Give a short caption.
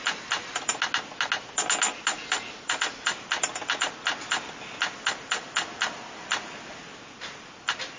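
Novelty toy alarm clock with two caveman-kid figures drumming.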